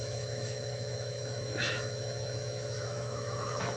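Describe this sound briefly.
Steady electrical mains hum picked up in the room, with a few faint clicks.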